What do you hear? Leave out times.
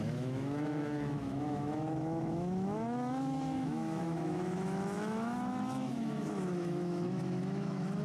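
Engines of several folkrace cars racing together, their notes repeatedly rising and falling as the drivers rev and change gear.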